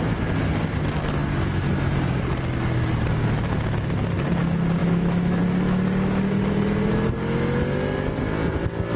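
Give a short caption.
Sport motorcycle engine heard onboard at track speed, its pitch rising and falling with throttle and gear changes, under a constant rush of wind on the microphone.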